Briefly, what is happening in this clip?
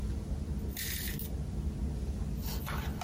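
A metal tablespoon scooping coarse-ground coffee out of a grinder's cup.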